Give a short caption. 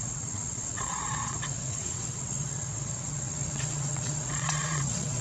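Outdoor ambience: a steady low hum.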